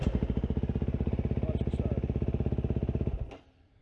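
2011 KTM 350 SX-F dirt bike's single-cylinder four-stroke engine with a full Yoshimura exhaust, fired up on its electric starter and running at a fast, even idle beat, then cut off sharply about three and a half seconds in.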